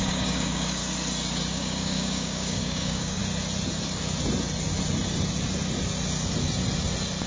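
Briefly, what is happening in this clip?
Engine-driven saw milling aromatic cedar. The engine runs steadily under a bright, even hiss.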